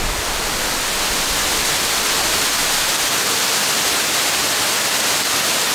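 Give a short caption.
A steady, even rush of falling water, like a waterfall.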